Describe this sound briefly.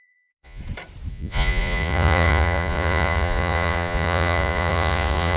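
A single ding rings out and fades, and after a short silence a motorcycle engine idles steadily. Its exhaust is blowing up a balloon fitted over the tailpipe, and the revs rise and fall a few times.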